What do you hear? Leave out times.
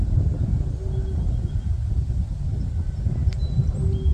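Wind buffeting the microphone in gusts, with faint birds chirping now and then in the background.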